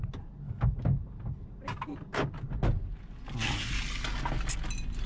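A car's passenger door being worked from outside: several knocks and latch clicks, then the door swings open about three and a half seconds in and a steady outdoor noise floods into the cabin.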